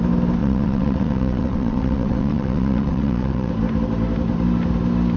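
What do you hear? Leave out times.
Ski-Doo GSX snowmobile engine idling steadily and evenly, running cleanly on a fresh set of spark plugs after earlier running on one cylinder with a fouled plug.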